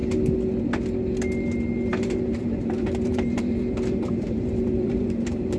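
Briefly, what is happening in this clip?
Cabin noise of an Airbus A320-family jet airliner taxiing: a steady rumble from the engines at idle and the wheels on the taxiway.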